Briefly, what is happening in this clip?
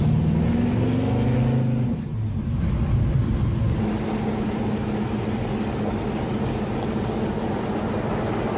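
American V8 engines heard from inside the cabin of a 1970 Chevrolet Nova, with a 1971 Chevelle running alongside.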